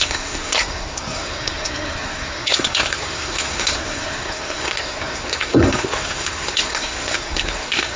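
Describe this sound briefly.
Irregular clicks and knocks of brass fittings, copper pipe and a tubing cutter being handled and set down on a table, with one brief metallic scrape that rings for a moment late on.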